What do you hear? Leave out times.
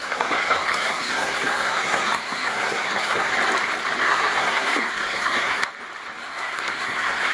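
Whole boiled chicken deep-frying in a wok of hot cooking oil.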